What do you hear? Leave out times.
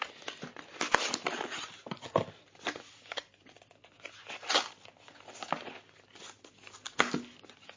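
White paperboard earbud box handled and opened by hand: cardboard flaps and an inner box sliding and scraping, with crinkling rustles and irregular sharp clicks and taps.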